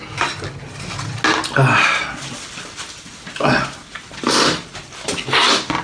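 A man's short, sharp breaths, sniffles and brief pained vocal sounds in a string of separate bursts, a reaction to the burn of Samyang spicy noodles; near the end he sniffs or blows his nose into a tissue.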